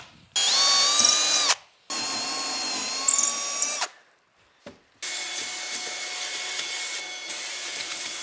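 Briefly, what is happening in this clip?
Cordless drill boring fixing holes through a plywood tabletop in three runs, its motor whine shifting in pitch, each run stopping abruptly.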